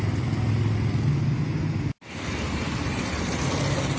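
Road traffic: vehicles passing close, a low engine hum and tyre noise that is strongest in the first two seconds. The sound drops out abruptly for a moment about two seconds in, then the traffic noise picks up again.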